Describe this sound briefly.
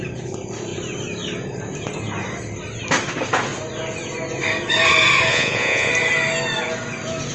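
Background birds.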